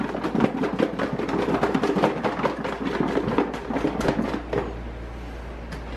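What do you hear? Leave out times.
Red plastic food container and lid clattering and rattling as they are wrestled together at a steel sink, with many quick clicks and knocks.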